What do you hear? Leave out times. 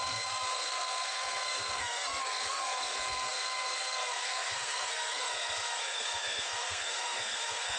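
Electric drill spinning a stone cylinder hone inside a cast-iron bore of a Chevy small-block 350 block: a steady motor whine over a grinding, scraping hiss as the stones cut.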